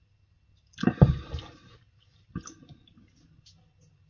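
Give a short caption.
Wet mouth sounds of a man tasting a mouthful of lager: swallowing, lip smacks and tongue clicks, in about four short bursts.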